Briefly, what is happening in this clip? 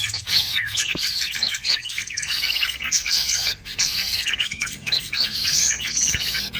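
Bird-trapping lure recording of a noisy flock of small birds, sooty-headed bulbuls (kutilang) among them. The birds chirp and call over one another without pause in a dense, busy chatter, the kind of call played to draw wild small birds in.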